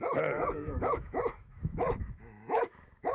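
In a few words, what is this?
dog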